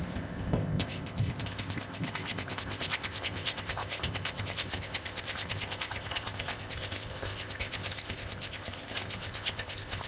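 Cooking oil heating in a nonstick pan, crackling with many small rapid pops over a steady low hum.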